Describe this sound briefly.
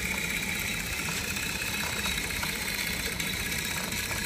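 Steady whine and low hum of the small electric motors on a flexible-spacecraft testbed, turning the hub and an unbalanced rotor on board. The whine wavers slightly in pitch.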